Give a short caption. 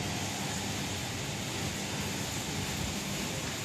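Steady loud roar and hiss of industrial dust-extraction fans and rushing air, unchanging throughout.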